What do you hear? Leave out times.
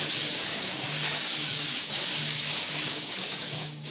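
Compressed air hissing from a hand-held air gun.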